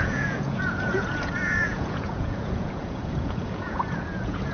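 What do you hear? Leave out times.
Outdoor riverside ambience.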